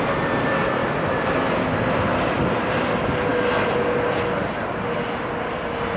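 Airbus A320neo's Pratt & Whitney PW1100G geared turbofans on final approach: a steady jet rush with a whining tone that slowly falls in pitch as the airliner passes.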